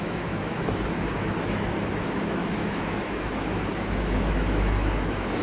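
Crickets chirping: a steady high-pitched trill that swells in even pulses about every two-thirds of a second. A soft low rumble comes in about three and a half seconds in and fades near the end.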